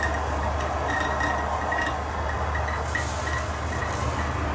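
Handheld hot wire foam cutter humming steadily, its wire pressed into the foam block, with faint crackling. A hardened Gorilla Glue seam is stopping the wire from cutting through.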